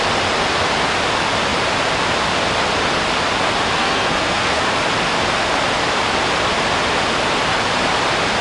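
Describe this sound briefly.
River rapids rushing over rock: a steady, unbroken rush of white water.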